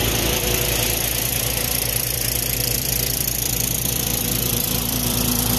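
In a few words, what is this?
riding mower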